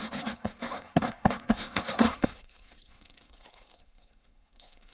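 Wooden pencil scratching across a sheet of paper in quick sketching strokes. The strokes fade away about two and a half seconds in, leaving only faint rubbing.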